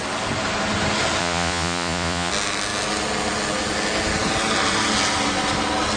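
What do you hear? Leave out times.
Six-rotor drone (hexacopter) flying overhead.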